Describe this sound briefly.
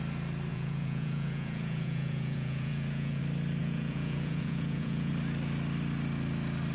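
Riding lawn tractor's small engine running steadily.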